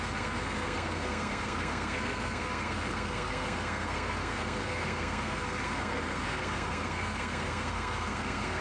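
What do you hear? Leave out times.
Chevrolet CUCV M1028 pickup's 6.2-litre diesel V8 idling steadily, running on its first start after years of sitting.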